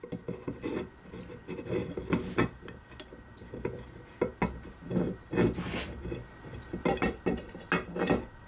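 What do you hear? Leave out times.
Machined metal parts of a Case backhoe's shuttle-shift transmission handled on a workbench.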